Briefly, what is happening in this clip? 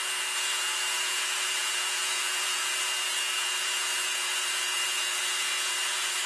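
Proxxon MF 70 micro milling machine with CNC conversion milling aluminium: the small spindle motor runs steadily with a high whine over a constant hiss.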